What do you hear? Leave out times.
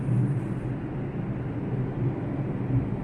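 A subway train running at the station platform: a steady low drone.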